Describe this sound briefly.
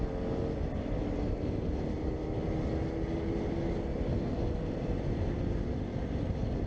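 Scooter engine running steadily at cruising speed, its pitch drifting slowly up and down, under heavy wind rumble on the microphone.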